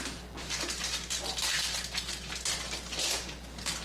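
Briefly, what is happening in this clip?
Foil trading-card pack wrappers crinkling in the hands, in a run of short, irregular rustling bursts.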